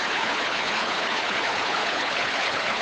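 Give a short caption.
Small forest creek running over mossy rocks: a steady, unbroken trickle and splash of water.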